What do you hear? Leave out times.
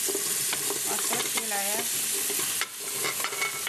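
Chopped onion sizzling in hot oil in a nonstick pot, stirred with a wooden spoon that scrapes and taps against the pot from time to time.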